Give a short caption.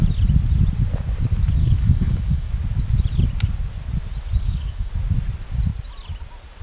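Low, gusty rumble of wind buffeting the microphone.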